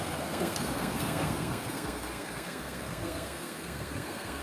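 Sea waves washing and splashing against the boulders of a rock breakwater, a steady rushing with a slight swell about a second in.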